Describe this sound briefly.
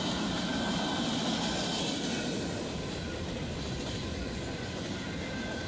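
Freight train rolling past at close range: steady rumble and rattle of loaded freight cars' steel wheels on the rails, with clickety-clack over the rail joints.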